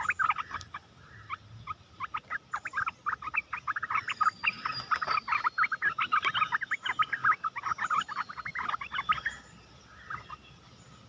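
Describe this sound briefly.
Olive-winged bulbuls chattering in long runs of rapid, harsh calls.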